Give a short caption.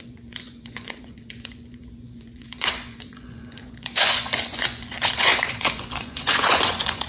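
A Pokémon card booster pack's foil wrapper being torn open and crinkled by hand.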